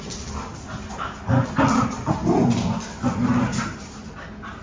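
Dogs vocalizing while playing tug-of-war with a rope toy. From about one and a half seconds in there is a run of short, low grumbling growls, four or five in a row, each about half a second long.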